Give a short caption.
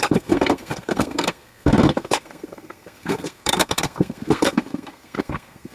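Irregular clinks, clanks and knocks of metal tools and the cast-iron parts of an antique woodworking vise as it is taken apart by hand on a wooden bench.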